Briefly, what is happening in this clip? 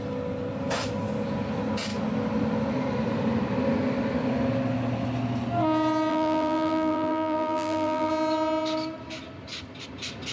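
A passing Indian Railways WAP-7 electric locomotive and its coaches.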